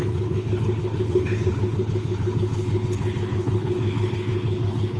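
Hyundai H1 campervan's engine idling steadily, a low even hum with no revving. It cuts off suddenly near the end.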